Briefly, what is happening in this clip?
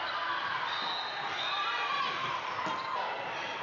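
Indoor volleyball play echoing in a large gym: sharp slaps of the ball being hit, mixed with players calling and shouting.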